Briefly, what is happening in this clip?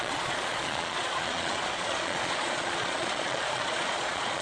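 Steady rushing and burbling of a shallow river's running water.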